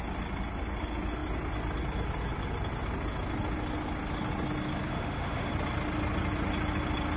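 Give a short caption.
DAF XF 105 tractor unit's 12.9-litre PACCAR MX six-cylinder diesel idling steadily.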